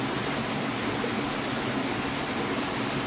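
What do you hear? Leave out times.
Steady rushing of flowing stream water, constant and unbroken.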